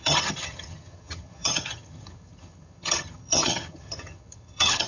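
A large spoon knocking and scraping against a ceramic salad bowl while mixing a salad, about five separate clinks spread out over a few seconds.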